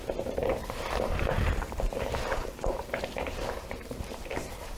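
Gloved hands mixing raw pasty filling of minced beef, diced potato, swede and onion in a bowl: a faint, irregular run of small wet clicks and rustles from the chunks being turned over, with one sharper click about two and a half seconds in.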